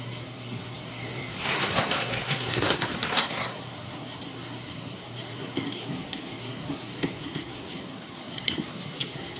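Small handling noises as a circuit board and metal spacers are fitted by hand onto a stainless-steel robot chassis: a cluster of light clicks and rattles about one and a half to three and a half seconds in, then scattered faint clicks.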